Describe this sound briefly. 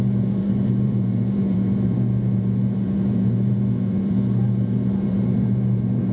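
Cabin drone of an MD-82 climbing out after takeoff, heard from a rear window seat near its two tail-mounted Pratt & Whitney JT8D-200 turbofans. It is a loud, steady low hum.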